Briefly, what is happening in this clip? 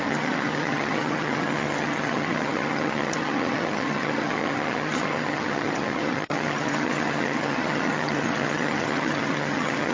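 Steady rushing and trickling of flowing liquid with a low machine hum, from a car-body dip-treatment tank in an automated paint shop.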